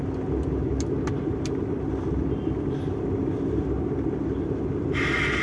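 Daihatsu Charade Classy's engine idling steadily, heard inside the cabin, with a few light clicks from the car stereo's buttons about half a second in. Near the end the radio comes on as a hiss that grows louder as the volume is turned up.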